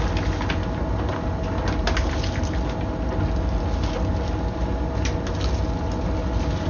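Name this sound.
plastic bag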